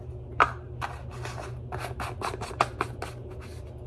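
Small jar of cayenne pepper being shaken over a bowl: a quick run of short shakes, about five a second, after a single sharper click near the start.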